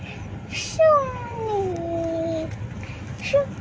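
A young girl imitating a cat: one long meow about a second in that falls in pitch, then a short squeak near the end.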